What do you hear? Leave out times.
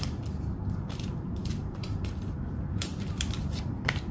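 Paper sticker sheets and small card and plastic sticker packets handled on a desk: short rustles and scattered light clicks.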